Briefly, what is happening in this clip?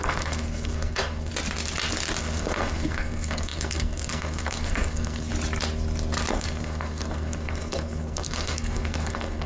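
Fresh gym chalk crushed and squeezed by hand: soft crumbling with frequent sharp crunches and crackles as the blocks and loose powder break apart.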